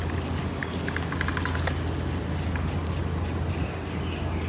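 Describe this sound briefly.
Outdoor morning ambience.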